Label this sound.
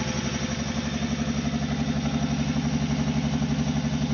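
diesel engine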